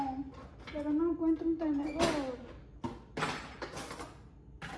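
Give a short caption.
A woman's voice talking indistinctly amid kitchen clatter.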